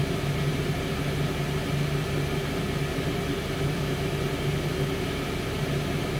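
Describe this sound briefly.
Tower air fryer oven running, its fan making a steady, even hum with a constant whirring tone.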